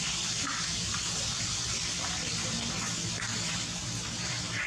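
Steady outdoor background hiss with three short, faint high chirps scattered through it.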